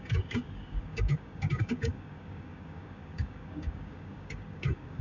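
About a dozen light, irregular clicks from a computer keyboard and mouse, some in quick runs of two to four.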